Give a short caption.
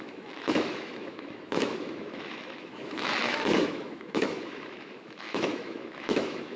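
Fireworks display.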